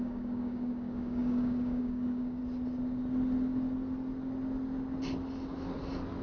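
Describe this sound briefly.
Race car engine running at steady revs: one even drone over road and wind rumble.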